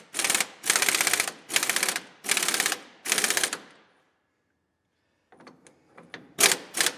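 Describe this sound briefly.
Impact wrench hammering in a string of short bursts.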